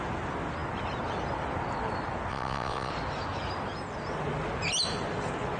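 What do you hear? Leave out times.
Birds calling in a flowering eucalyptus.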